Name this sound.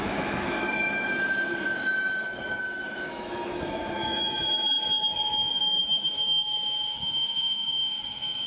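train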